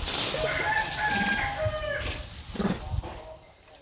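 A rooster crowing once: one drawn-out, pitched call in a few connected segments in the first half, followed by a short rustle or knock.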